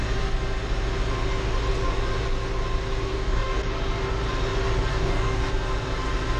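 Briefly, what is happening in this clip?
John Deere tractor engine running under load in the cab while driving front and rear mowers through grass, a steady drone with a whine over it.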